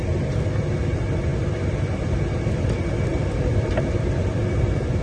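Steady airliner cabin noise in flight: an even rumble of engines and rushing air heard from inside the cabin.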